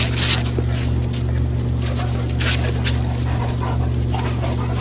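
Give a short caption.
Dogs panting and moving about in a pile of snow, with a few short scuffing noises scattered through. A steady low hum runs underneath.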